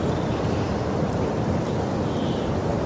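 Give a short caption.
A steady rushing outdoor noise, heaviest in the low range, with faint short high chirps now and then.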